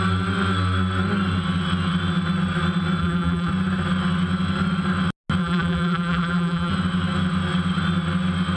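DJI Phantom quadcopter's motors and propellers buzzing steadily, heard close up through the GoPro mounted on the drone, with the pitch wavering slightly as the throttle changes. The sound cuts out for a split second about five seconds in.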